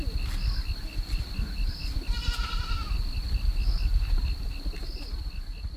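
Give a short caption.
Rural outdoor ambience.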